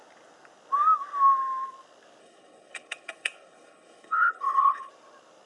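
Two clear whistles about three seconds apart, each rising briefly and then holding a slightly falling tone, with four quick sharp clicks between them.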